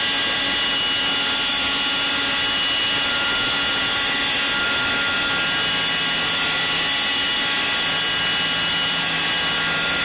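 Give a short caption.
Small CNC router spindle running at high speed with a steady high whine as its pointed engraving bit cuts lettering into a sheet.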